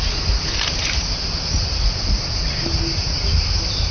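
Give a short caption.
Steady high-pitched chirring of insects.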